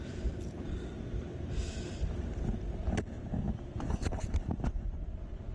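Wind rumbling on the microphone over open water, with two short hissing gusts in the first half and a quick run of sharp clicks a little past the middle.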